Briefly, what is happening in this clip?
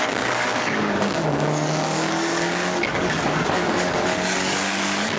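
Car engine heard from inside the cabin during a drift run, revving up and down as the car slides, with tyres squealing.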